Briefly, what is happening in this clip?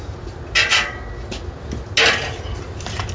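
Scattered metallic clanks and clinks of steel parts being handled.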